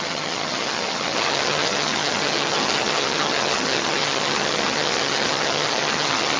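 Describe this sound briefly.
Loud, steady rush of a fast mountain stream's water over rocks and cascades.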